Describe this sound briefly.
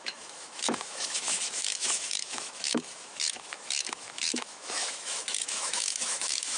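Quick runs of clicking and rasping as flywheel bolts, their threads coated in thread-locking glue, are wound out of the crankshaft with a wrench.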